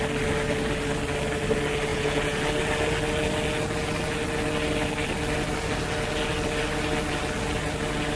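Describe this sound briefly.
Paramotor engine and propeller running steadily in flight, heard from the pilot's seat.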